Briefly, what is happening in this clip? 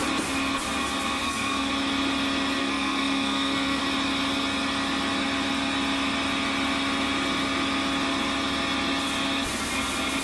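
Belt-driven flour mill running under load as it grinds dried turmeric fingers: a loud, steady mechanical drone with a constant hum and scattered clicks from the pieces in the grinding chamber.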